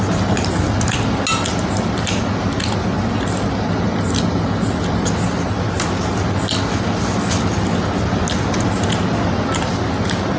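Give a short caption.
Eating by hand from a steel plate: chewing and tearing of roti, with scattered short sharp clicks of fingers and food on the plate.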